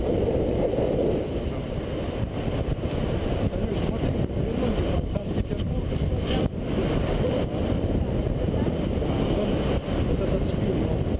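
Wind buffeting the microphone of a camera on a paraglider in flight: a steady low rush of air noise, with no engine.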